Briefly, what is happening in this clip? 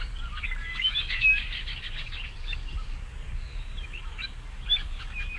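Several birds chirping and singing: many short calls overlap throughout, over a steady low rumble.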